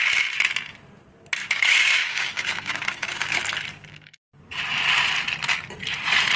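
Crisp fried macaroni pieces pouring and tumbling onto a plastic plate: a dense, dry clatter of many small hard pieces in three spells with short breaks between.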